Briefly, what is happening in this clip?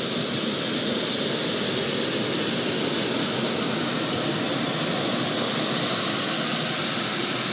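Giant air-conditioner outdoor units running behind louvred walls: a steady rush of large fans moving air, with a faint high whine over it.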